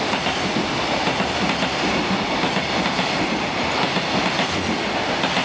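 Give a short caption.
Container freight train running through a station without stopping.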